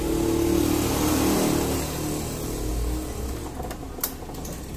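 Yamaha Mio Soul i 125 scooter's 125 cc single-cylinder four-stroke engine running, briefly revved in the first two seconds and then easing back toward idle. Two sharp clicks about four seconds in.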